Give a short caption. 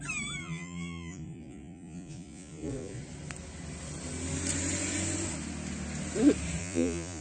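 A motor vehicle passing.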